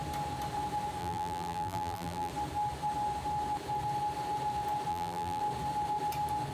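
Steady high whine and low rumble of kitchen machinery, with pork-bone broth pouring from a large kettle through a mesh strainer into a steel pot; a few faint clinks.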